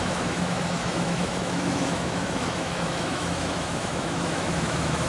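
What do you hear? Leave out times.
Hydraulic excavator's diesel engine running steadily under working load, a constant hum with a wash of mechanical noise over it.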